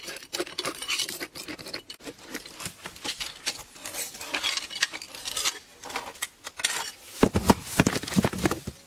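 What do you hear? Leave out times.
Machete blade striking and scraping in a crack in a stone boulder.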